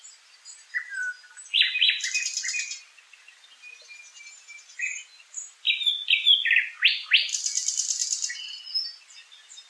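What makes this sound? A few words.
songbird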